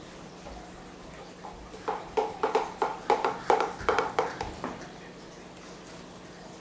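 Knife chopping on a cutting board: about a dozen quick strokes, roughly four a second, starting about one and a half seconds in and stopping about three seconds later.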